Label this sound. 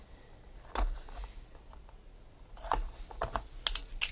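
cardboard box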